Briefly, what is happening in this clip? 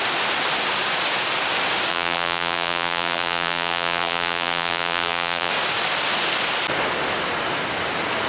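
Fast mountain brook cascading over rocks: a loud, steady rush of water.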